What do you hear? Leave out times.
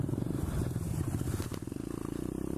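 Pit bike's small single-cylinder engine running under the rider, revving up and easing off several times as it is ridden through the gears.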